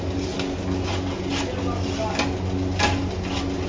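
Metal spatula stirring and scraping thick Mysore pak batter (gram flour, sugar and ghee) in a steel kadai, with a sharp scrape or clink about every half second. A steady low hum runs underneath.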